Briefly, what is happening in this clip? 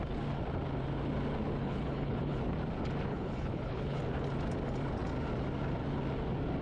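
Small off-road vehicle's engine running steadily as it drives slowly along a grassy trail, a low droning hum that dips slightly in pitch now and then, with wind and rattle noise from the ride.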